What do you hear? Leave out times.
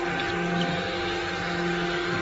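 Handheld stick blender running steadily with a constant motor hum, its head churning cold-process goat's-milk soap batter to bring the oils and lye solution to emulsion.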